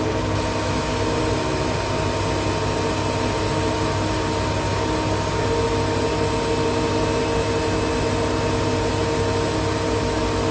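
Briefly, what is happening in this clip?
Laser cutter running as it cuts a sheet: a steady whir of its fans and air pumps, with whining tones from the moving head's drive that come and go and change pitch.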